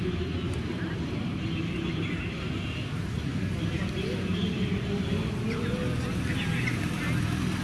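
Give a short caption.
Police motorcycle engines running as they ride past.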